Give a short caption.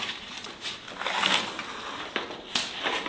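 Hands working raw chicken drumsticks and twine, with a few sharp clicks.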